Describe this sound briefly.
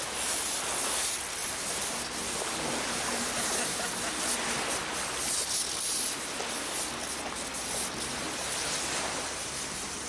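Steady rushing noise of wind and lake surf at an open beach, rising and falling in strength.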